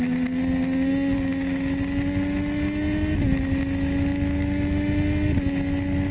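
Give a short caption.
Triumph Street Triple's three-cylinder engine running hard under race load. Its pitch climbs and falls with the throttle.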